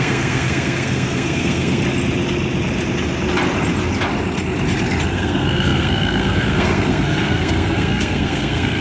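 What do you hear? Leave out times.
Freight train passing close by.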